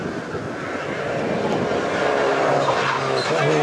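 Renault Clio rally car's engine coming closer and growing louder, its pitch rising and falling as the driver works the throttle through a corner.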